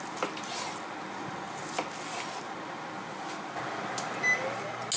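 Kitchen knife slicing through deep-fried tofu (atsuage) and tapping a plastic cutting board: a few sharp single clicks, about a second and a half apart, over a low steady room hum.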